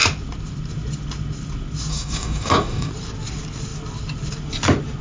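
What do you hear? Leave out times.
Trading cards handled by hand: sharp, irregular clicks and snaps as cards are flipped through a stack and set down on the table, about nine in all.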